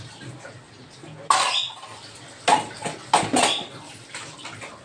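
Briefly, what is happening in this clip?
Dishes being washed in a stainless steel sink: a steady wash of water, with four sharp, ringing clatters of steel utensils.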